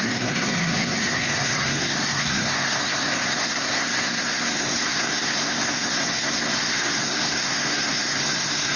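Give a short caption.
Homemade steam-engine-style motor built from scrap parts, running on compressed air from a compressor instead of steam, turning steadily with a continuous hiss of air.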